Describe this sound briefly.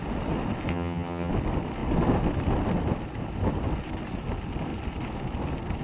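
Wind buffeting the microphone while a mountain bike rolls along a dirt and gravel fire road, with the tyres crunching over loose stones and the bike rattling.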